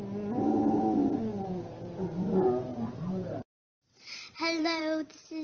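A child's voice making drawn-out vocal sounds that waver up and down in pitch, cut off abruptly just under three and a half seconds in. After a short silence, a child sings held notes.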